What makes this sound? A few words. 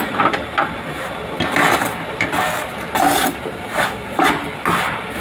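spoon scraping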